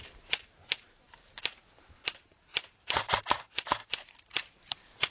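Airsoft electric rifles firing single shots: a string of sharp cracks at uneven intervals, with a quick cluster of several about three seconds in.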